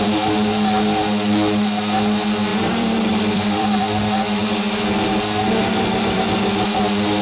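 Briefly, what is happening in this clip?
Multirotor drone's motors and propellers running close to the on-board camera: a steady hum with a thin high whine above it, the pitch wavering slightly as the drone holds and adjusts its position.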